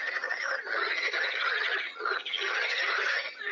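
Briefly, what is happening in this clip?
A dense chorus of many frogs croaking together, steady and overlapping.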